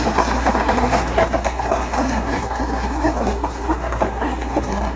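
Boar-bristle shaving brush being swirled through shaving lather in a small dish, making a faint, continuous crackling and scratching of bristles in foam as the lather is built up.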